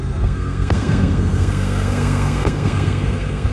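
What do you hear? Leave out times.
Fireworks going off.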